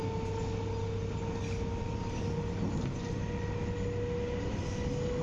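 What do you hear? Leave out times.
MTR East Rail Line MLR electric train, heard from inside the car as it accelerates: the traction motor whine rises steadily in pitch over a continuous rumble of wheels on rail.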